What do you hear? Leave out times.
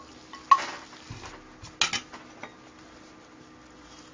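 Metal spoon and cutlery clinking and scraping against a frying pan and dishes in separate sharp clinks.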